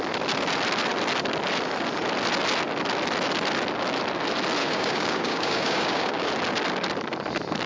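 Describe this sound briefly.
Steady wind noise on a microphone held at an open window of a moving train, over the train's running noise.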